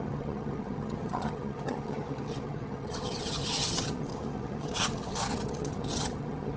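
Clear plastic wrapping rustling as it is pulled off a modem router: one long rustle about two and a half seconds in, then a few short crinkles. A steady low hum lies underneath.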